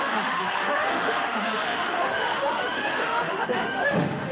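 Studio audience laughing, a long sustained wave of laughter that begins to die down at the end.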